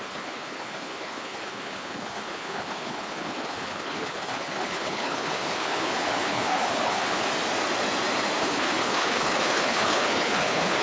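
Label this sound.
water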